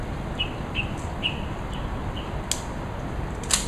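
A small bird chirping: five short, quick notes in the first half, over a steady low background rumble. Then two sharp clicks, one about three seconds in and a louder one near the end.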